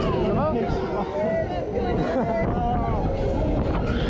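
Riders on a swinging fairground thrill ride shouting and shrieking, their voices sliding up and down in pitch, over heavy wind buffeting on the microphone.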